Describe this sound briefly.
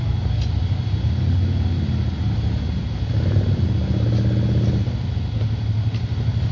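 Truck engine idling steadily.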